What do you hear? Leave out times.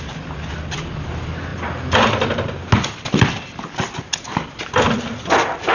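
Basketball bouncing on a concrete court as it is dribbled: sharp thuds in quick runs, broken by short pauses.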